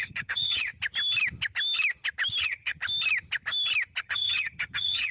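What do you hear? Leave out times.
Grey francolin calling.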